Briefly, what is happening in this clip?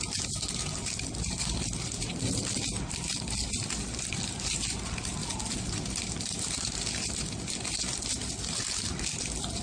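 Shiny metallic colour paper crinkling faintly in the fingers as it is rolled and folded into a small paper rose, a run of small irregular crackles.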